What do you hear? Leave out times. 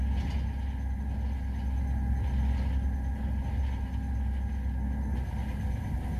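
City bus driving, heard from inside the cab.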